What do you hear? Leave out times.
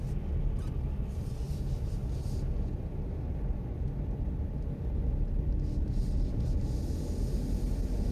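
Haval Jolion on the move, a steady low rumble of engine and road.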